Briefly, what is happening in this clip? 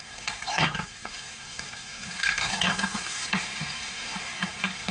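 A wooden spoon stirs and scrapes in an earthenware pot over a steady low hum, with scattered clicks.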